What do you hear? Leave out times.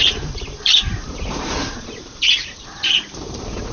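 A flock of budgerigars chirping, many short high calls often coming in quick clusters, mixed with wing flapping as they flutter about.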